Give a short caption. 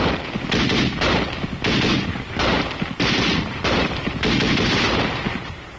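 Small-arms gunfire from infantry weapons on a hill line.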